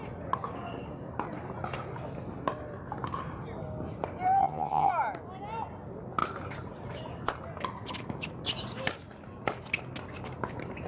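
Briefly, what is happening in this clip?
Sharp, irregular pops of pickleball paddles hitting plastic balls during rallies on this and nearby outdoor courts, with players' voices in the background.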